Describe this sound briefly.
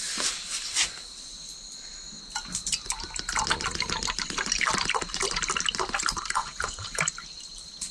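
A cat eating from a dish: two spells of quick small clicks of chewing and lapping, over a steady high cricket drone.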